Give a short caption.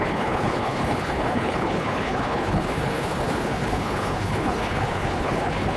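Loud, steady industrial machinery noise from a bagging plant: a wheel loader's engine feeding the hopper, with the bagging machine and its air compressor running. A short high beep comes and goes.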